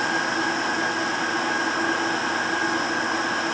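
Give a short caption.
KitchenAid stand mixer with its wire whip attachment whipping buttercream.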